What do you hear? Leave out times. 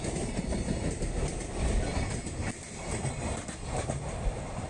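Container freight wagons of a long EH500-hauled freight train rolling past close by: a steady rumble with the rhythmic clickety-clack of the wheels over rail joints. A steady high-pitched whine runs above it.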